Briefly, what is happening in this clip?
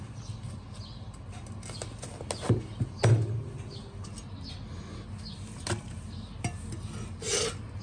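A cleaver chopping cooked corn cobs on a plastic cutting board: a few sharp knocks.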